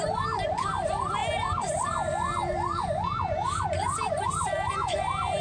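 Garda siren in a fast yelp, its pitch sweeping up and down about two and a half times a second. It is heard from inside a following car over a low rumble.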